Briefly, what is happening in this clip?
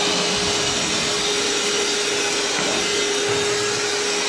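RIDGID 18-volt compact hand vacuum, with its brushed (not brushless) motor, running at a steady pitch while it sucks up a pile of dirt and sawdust.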